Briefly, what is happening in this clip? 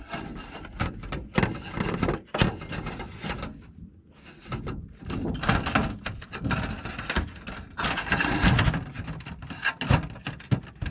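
Thin sheet-metal roof flashing being handled and pressed into place: irregular thunks, rubbing and scraping of the metal.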